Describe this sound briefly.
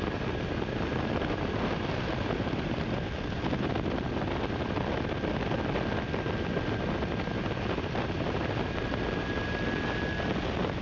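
Honda Hornet 900 inline-four motorcycle engine running steadily under way, mixed with heavy wind rush over the microphone.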